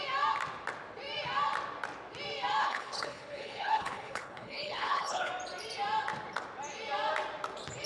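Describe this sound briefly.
Basketball game in a gym: a ball bouncing on the hardwood and voices through the first part.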